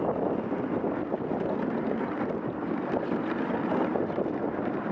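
Husky-drawn dog sled moving over a packed snow trail: a steady scraping rush from the runners on the snow, with wind buffeting the microphone.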